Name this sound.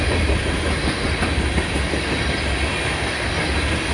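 freight train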